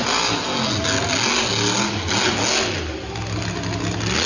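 A monster truck's engine revving hard in repeated surges during a freestyle run, with a sharp rise in pitch near the end.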